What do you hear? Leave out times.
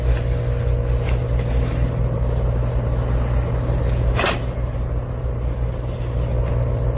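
Light clicks and scraping of a kitchen knife against a wooden cutting board as a fish fillet is skinned, over a steady low hum.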